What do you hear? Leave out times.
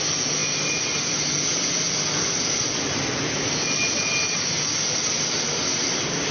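Steady drone of a continuous mercerising range running: its geared drive motors and fabric rollers turning, with a low hum, a few faint steady tones and a high hiss over it.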